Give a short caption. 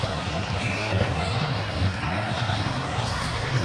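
Basketballs bouncing on a hardwood gym floor, echoing in a large hall, over indistinct chatter.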